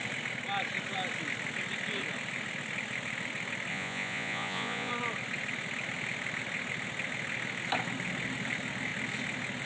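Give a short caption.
A four-wheel drive's engine idling steadily.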